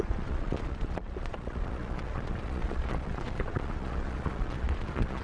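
Steady rain falling on a surface: an even hiss with many small drop ticks and a low rumble underneath.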